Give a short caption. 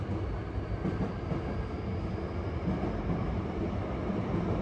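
Yokohama Blue Line 3000S subway car running, heard from inside the car.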